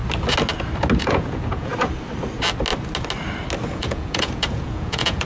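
Hand-held bolt driver loosening a coarse-threaded mounting bolt of a Mazda RX-8 door mirror, with a run of irregular clicks and taps as the tool and bolt turn in the door frame.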